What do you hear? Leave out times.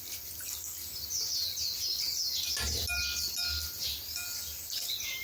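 Small birds chirping steadily in the background, with a few sharp clinks of cutlery against a bowl and two dull thumps during a meal.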